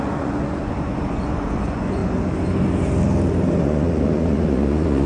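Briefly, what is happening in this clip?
Road traffic close by.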